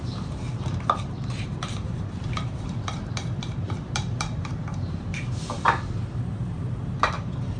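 Kitchen utensils clicking and knocking against a stainless steel saucepan as chopped chocolate is scraped in from a plastic bowl with a silicone spatula, then stirred into the milk with a wire whisk. Light irregular taps, with a few sharper knocks about half a second in and around five and a half and six and a half seconds in, over a faint low hum.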